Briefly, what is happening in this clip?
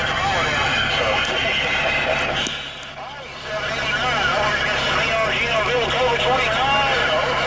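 Voices coming in over a Superstar SS-158EDX CB radio on channel 28, with a steady hum and static under them.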